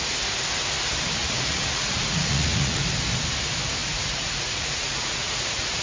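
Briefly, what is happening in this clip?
Steady rain falling on trees, lawn and a wet driveway, an even hiss.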